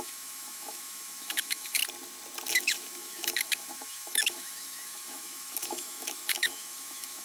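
Fingernails picking and peeling small label stickers off a plastic SAS connector, with light handling of the circuit card: scattered faint scratches and clicks, the sharpest about four and a half seconds in.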